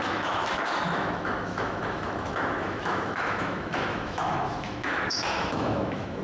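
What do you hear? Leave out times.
Table tennis ball clicking sharply off the bats and the table, many irregular ticks with a short echo after each.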